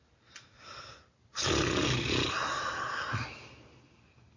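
A person's long, breathy exhale, starting about one and a half seconds in and fading away over about two seconds, after a faint short breath in about a second in.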